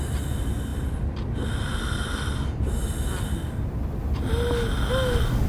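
Slow, heavy breathing of a woman lying ill in bed, one breath about every second and a half.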